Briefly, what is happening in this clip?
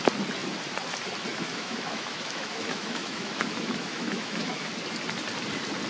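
Light rain falling on leaves and forest floor: an even hiss with scattered sharp drip ticks.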